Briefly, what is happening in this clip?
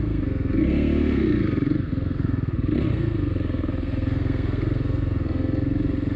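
Dirt bike engine running steadily under way, its pitch dropping and climbing again several times as the throttle is eased off and reopened.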